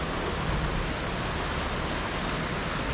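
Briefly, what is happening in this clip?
Steady rushing water of a mountain stream: an even hiss with a low rumble under it.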